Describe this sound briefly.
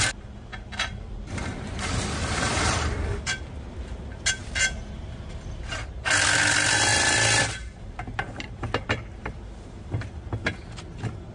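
Tool work fitting a hydrofoil to an outboard motor: filing and scraping with scattered clicks and knocks, broken by a few short, louder bursts.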